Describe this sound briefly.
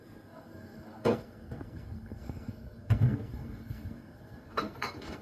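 Wire racks and dishes of a Bosch dishwasher knocking and clinking as it is loaded: a string of sharp, separate knocks.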